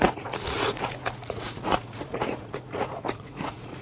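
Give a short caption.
Close-up eating sounds of a person biting into and chewing a wrap of salted napa cabbage: wet crunching and chewing that goes on irregularly.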